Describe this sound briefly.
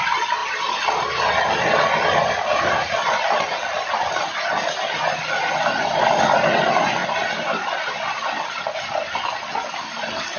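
Whole mackerel tuna frying in a pan of hot oil, sizzling steadily.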